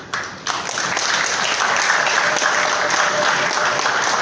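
Audience applauding: a few scattered claps, then dense, steady applause from about half a second in.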